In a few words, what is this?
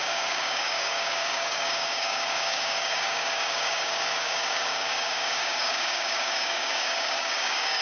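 fire truck engine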